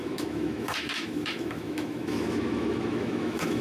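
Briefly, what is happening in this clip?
Air hockey table in play: its blower fan hums steadily while the puck and mallets strike with a string of sharp clacks.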